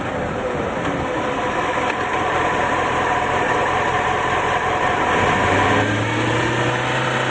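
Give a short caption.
Honda CBR900RR Fireblade's inline-four engine heard from the rider's seat over heavy wind rush.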